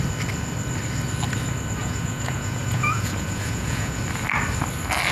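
Cats: one brief, sharp cat cry about three-quarters of the way through, followed at once by a short breathy noise, with two faint short chirps a little earlier.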